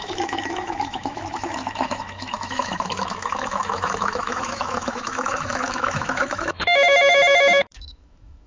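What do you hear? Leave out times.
Brewed coffee poured from a pot into a cup, a steady splashing pour whose pitch slowly rises as the cup fills.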